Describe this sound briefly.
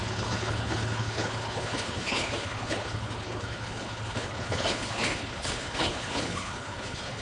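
Freightliner Class 66 diesel locomotive pulling a container train away.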